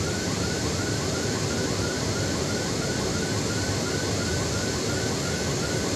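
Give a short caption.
Steady, loud jet aircraft noise on an airport apron.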